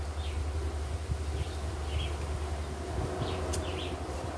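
Lumps of charcoal being handled in a clay coal pot, with a sharp click about three and a half seconds in, over a steady low rumble and scattered short bird chirps.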